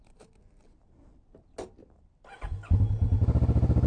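A few light clicks, then the Kawasaki Vulcan S 650's parallel-twin engine is started: a short burst of cranking about two and a half seconds in, after which it catches and settles into a steady idle.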